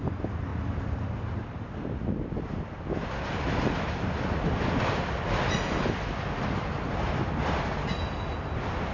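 Freight train of autorack cars rolling past, its wheels on the rails giving a steady rumble and clatter that gets louder from about three seconds in. Brief high-pitched wheel squeals come twice, around the middle and near the end.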